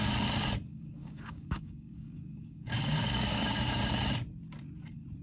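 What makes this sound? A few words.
sewing machine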